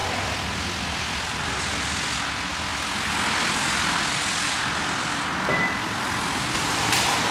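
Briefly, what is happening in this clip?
Traffic passing on wet roads.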